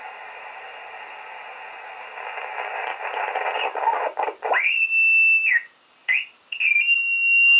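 Shortwave receiver hiss, then the Heathkit VF-1 VFO's signal tuned in on 20 meters as a whistling beat note. About four and a half seconds in, the tone sweeps up to a high steady pitch. It breaks off briefly with a couple of quick sweeps as the dial moves, then comes back steady near the end.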